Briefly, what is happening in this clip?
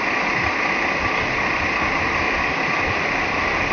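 Kanto Railway KiHa 0 series diesel railcar coming to a stop.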